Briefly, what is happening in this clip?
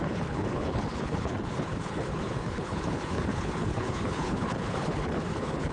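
Steady wind noise buffeting the microphone of a camera on a road bicycle riding at speed.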